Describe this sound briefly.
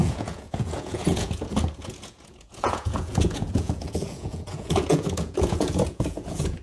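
Cardboard box being opened and a folded aluminium kick scooter handled out of it: rustling and scraping cardboard mixed with irregular clicks and knocks of metal parts.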